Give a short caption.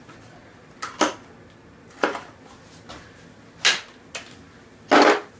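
Metal hand tools clinking and clattering as they are handled: about six short, sharp knocks at irregular spacing.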